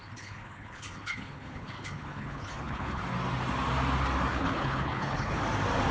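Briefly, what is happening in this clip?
A motor vehicle passing close by on the road.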